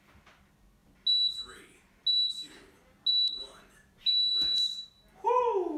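Interval workout timer beeping the countdown to the end of a work interval: three short high beeps a second apart, then a longer beep marking the switch to rest. A person's voice follows near the end.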